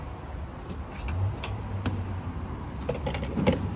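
Handling clicks and knocks at a gas pump over a steady low vehicle rumble. A low hum joins about a second in, and the sharpest knock comes near the end.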